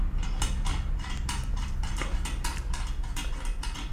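Small metal clicks as the brass fuel filler cap of a Coleman 288 lantern is screwed onto its steel fuel tank by hand, in an irregular run of about four or five a second.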